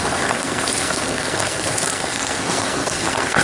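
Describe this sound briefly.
Chicken pieces cooking in water in a stainless steel pan on high heat, a steady bubbling hiss of the liquid at the boil.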